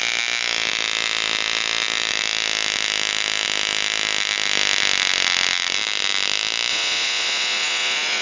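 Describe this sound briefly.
Unmuffled 1973 Fox 29 two-stroke glow engine turning a 9x6 propeller on a test stand.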